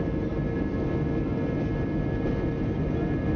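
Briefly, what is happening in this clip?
Airbus A320's IAE V2500 turbofan engines heard from inside the cabin over the wing: a steady loud whine with a high tone over a deep rumble as the airliner rolls on the runway for takeoff.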